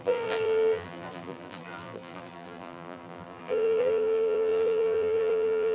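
Telephone ringback tone over a smartphone's speakerphone, the steady buzzing ring of the called number. A short ring comes right at the start, and a longer ring of about two and a half seconds starts about midway.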